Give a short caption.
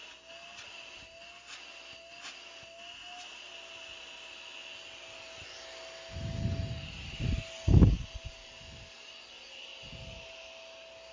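Small drum-type shop vacuum running steadily with a high motor whine and airflow hiss, on its first test run after assembly.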